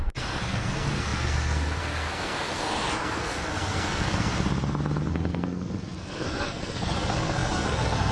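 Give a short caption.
Scania V8 truck engines with open exhaust pipes pulling away and accelerating, the engine note climbing and dropping back at several gear changes.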